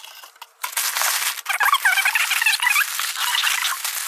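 Packing paper and tissue paper rustling and crinkling as hands dig through a cardboard box, starting about a second in, with a run of short high squeaks in the middle.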